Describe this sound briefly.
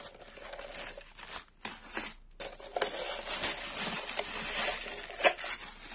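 Crinkling, rustling plastic wrap and protective film being handled around a clear plastic water tank.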